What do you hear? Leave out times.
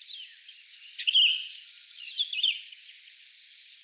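A bird calling in the forest.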